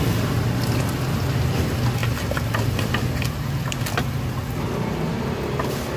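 A steel ladle clinking a few times against a large steel cooking pot as the broth is stirred, about one and a half to four seconds in, over a steady low mechanical hum.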